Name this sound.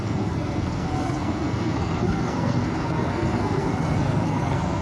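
truck engine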